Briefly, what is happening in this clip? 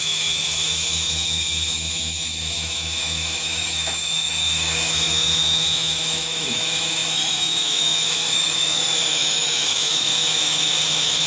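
Mini radio-controlled helicopter's small electric motors whining steadily, with a lower rotor hum.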